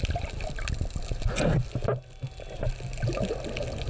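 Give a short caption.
Underwater sound picked up by a submerged camera.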